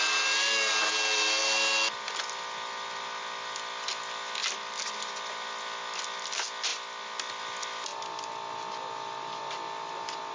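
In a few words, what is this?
sander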